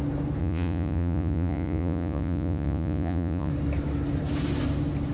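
Steady low machine hum holding a constant pitch, with a few faint clicks and a short hiss about four seconds in.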